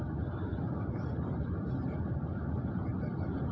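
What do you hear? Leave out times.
Steady rumble of road and engine noise inside a moving vehicle's cabin, even in level throughout.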